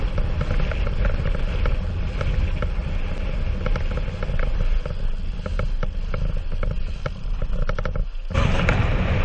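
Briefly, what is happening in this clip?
Mountain bike ridden over a rough dirt trail: steady wind rushing over the microphone, with tyre noise and frequent rattles and clatters from the bike over bumps.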